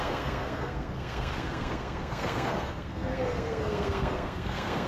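Steady rushing of wind on the microphone with a low rumble, over water washing at the shore. A brief, faint falling whistle-like tone sounds about three seconds in.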